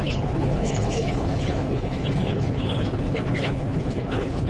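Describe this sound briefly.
Keihan 8000 series electric train running, played back sped up.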